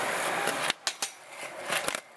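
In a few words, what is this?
skateboard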